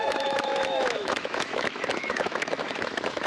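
A small crowd clapping and cheering, with long whoops at the start that trail off after about a second and a half, then steady clapping.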